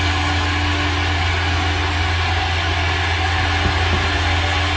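A small motor running steadily: a low hum under an even whirring hiss.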